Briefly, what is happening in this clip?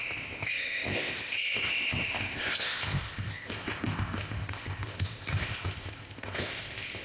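Floorball drill: repeated sharp knocks of sticks striking the plastic ball during shots and stickhandling, with thuds of the ball against the goal and boards, and a few short high squeaks in between.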